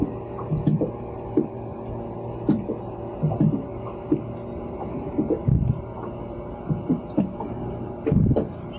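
A steady low mechanical hum, broken by irregular dull thumps about once or twice a second, with a longer, louder one near the end.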